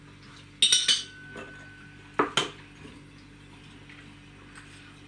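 Cutlery clinking against plates: a quick cluster of clinks about a second in, one of them ringing briefly, then two more clinks at about two and a half seconds.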